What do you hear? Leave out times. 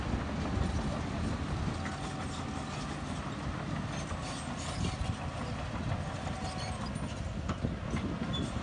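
Bulldozer's diesel engine running, with the metallic clanking and squeaking of its steel crawler tracks.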